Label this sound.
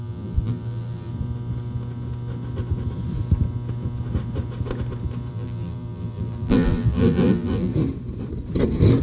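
drywall saw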